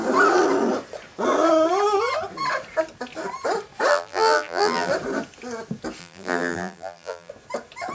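A litter of 19-day-old Great Dane puppies calling while they play: many short, high calls that rise and fall, often overlapping.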